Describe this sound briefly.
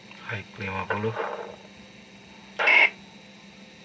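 Yaesu FT-1802 mobile transceiver under test on the bench after repair.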